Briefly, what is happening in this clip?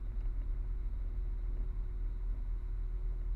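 Steady low rumble of a train running, heard from inside the carriage.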